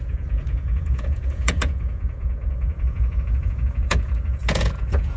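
Toyota Tundra pickup engine idling steadily, heard from inside the cab, with a few sharp clicks and knocks. A faint repeating tone starts near the end.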